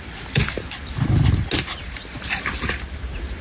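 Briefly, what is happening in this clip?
A few sharp, irregularly spaced knocks or snaps.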